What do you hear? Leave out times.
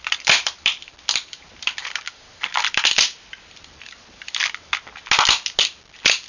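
Plastic toy gun being crushed under heavy work boots: irregular sharp cracks, snaps and crunches of breaking plastic as the boots stamp and grind it apart.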